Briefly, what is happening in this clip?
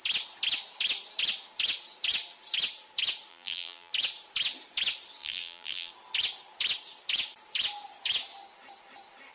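Bar-winged prinia (ciblek) calling.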